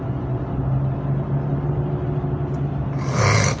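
Steady low hum of road and engine noise inside a moving car's cabin. About three seconds in comes a short, loud rush of noise lasting about half a second.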